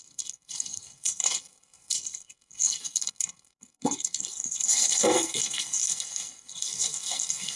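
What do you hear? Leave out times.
Dry leaves and thin stalks rustling and crackling as they are handled and pushed into a clay stove's fire hole and catch fire.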